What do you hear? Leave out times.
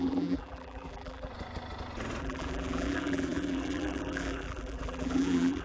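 Enduro dirt bike engine running at low revs while the bike picks its way over rocks, with repeated short throttle blips that raise the engine note.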